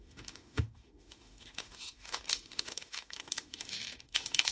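Foil wrapper of a Pokémon TCG Shining Legends booster pack being torn open and crinkled by hand: a run of quick crackles that get busier toward the end, with one sharp knock about a second in.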